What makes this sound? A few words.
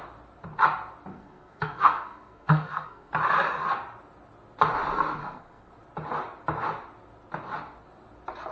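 taping knife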